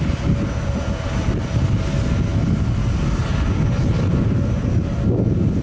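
Boeing 737-800 airliner's CFM56 jet engines rumbling as it rolls out after touching down, with a thin steady whine that fades about five seconds in. Gusty wind buffets the microphone.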